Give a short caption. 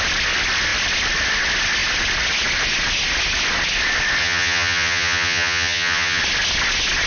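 Snowmobile running at speed, heard as a steady rushing hiss with a steady high whine.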